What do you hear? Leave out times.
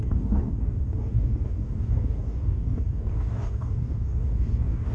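Steady low rumble of a side-by-side UTV's engine running, with a few faint brief noises over it.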